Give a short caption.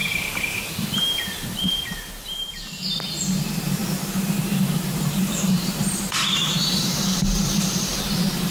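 Several woodland songbirds singing and calling at once, short chirps and trills overlapping without pause.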